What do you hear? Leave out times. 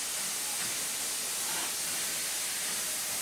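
Steady hiss of steam escaping from standing steam locomotives.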